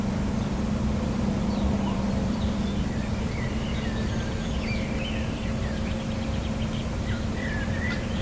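Small birds chirping and singing in short, scattered phrases over a steady low hum and rumble of outdoor background noise.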